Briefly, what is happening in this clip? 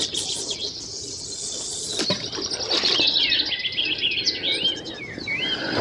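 Several songbirds singing and chirping in riverside trees.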